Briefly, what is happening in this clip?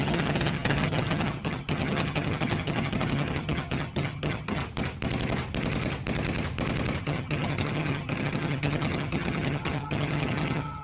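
Heavy, sustained automatic gunfire in rapid, overlapping shots.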